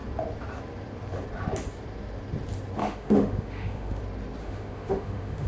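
Scattered knocks and light clatter of a plastic tub and other things handled on a tabletop, the loudest knock a little over two and a half seconds in, over a low steady hum.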